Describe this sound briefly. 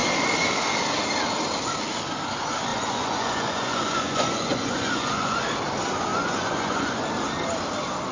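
1/10-scale Kyosho Mk2 Fazer electric RC touring cars racing on asphalt: the motors' high whines rise and fall as the cars speed up and slow down over a steady noisy hiss.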